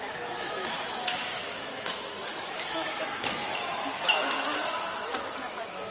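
Badminton rackets striking a shuttlecock in a rally, sharp hits about once a second, with short high squeaks of court shoes on the hall floor and voices in a large, echoing sports hall.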